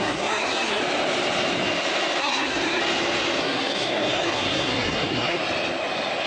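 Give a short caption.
Jet engines of an Airbus A330-200 airliner on final approach passing close by.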